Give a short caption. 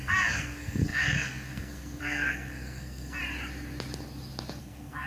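A bird calling over and over with short calls, each falling in pitch.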